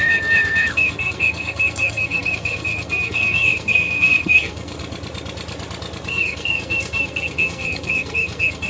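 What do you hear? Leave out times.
High-pitched whistling in phrases.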